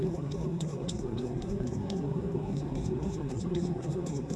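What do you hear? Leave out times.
Paintbrush dabbing and scrubbing thick gouache onto paper: runs of short scratchy strokes with pauses between them, over a steady low hum.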